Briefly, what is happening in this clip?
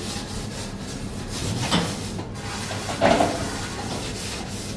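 Cooking sounds: a utensil knocking and scraping against a pot at irregular intervals, over a steady frying sizzle.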